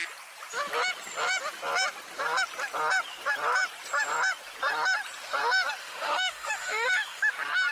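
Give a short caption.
Goose honking.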